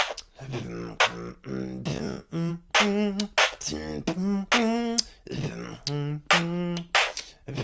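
Human beatboxing: a pattern of kicks, BMG snares and "t" hi-hats played while humming a bass line, the hum moving between two notes under the sharp drum clicks.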